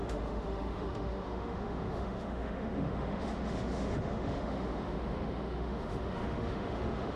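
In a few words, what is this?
truck engine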